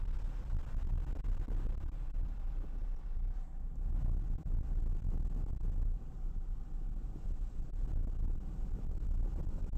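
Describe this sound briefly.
Porsche 997 Turbo at track speed, heard through a camera inside the cabin: a loud, steady, distorted low rumble of the twin-turbo flat-six and road noise that overloads the microphone.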